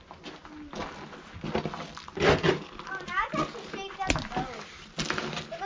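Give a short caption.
Handsaw cutting through a wooden board.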